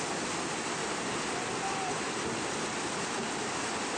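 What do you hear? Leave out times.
Steady rush of creek water pouring through rapids over a concrete culvert spillway.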